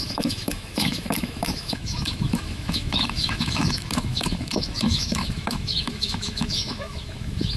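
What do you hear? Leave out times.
Pestle pounding a wet mash of chili, garlic and onion in a mortar.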